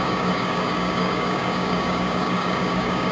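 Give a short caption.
Metal lathe running steadily with its spindle turning a bullet-mold block and a boring bar in the bore: an even hum with a steady higher-pitched tone above it.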